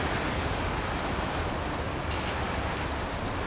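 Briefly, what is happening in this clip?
Manifest freight train's autorack cars rolling away on the rails: a steady rumble of steel wheels on track that slowly fades.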